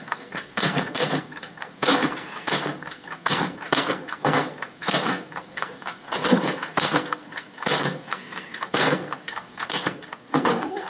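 Keys of a 1954 Royal typewriter being struck one at a time, as sharp clacks at a slow, uneven pace of about one or two a second.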